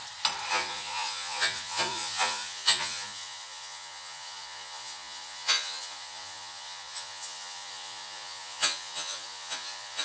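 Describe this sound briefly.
Onions, chopped red pepper and spices sizzling in hot oil in a small stainless steel saucepan, with a metal spoon scraping and clinking against the pot as they are stirred.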